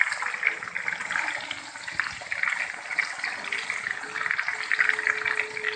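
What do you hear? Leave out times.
Marinated meat pieces deep-frying in hot oil in a kadhai: a steady crackling sizzle, with a few clicks from the spoon stirring them.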